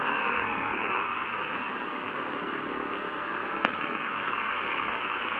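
Waco AQC-6 biplane's radial engine running steadily on the ground, heard from far off, with one small click about three and a half seconds in.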